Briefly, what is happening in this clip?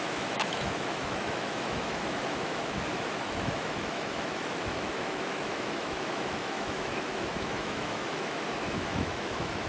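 Ocean surf breaking along the beach, heard from high above as a steady, even wash of noise.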